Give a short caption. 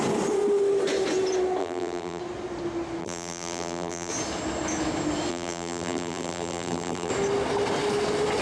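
Transperth A-series electric multiple unit trains running past at low speed.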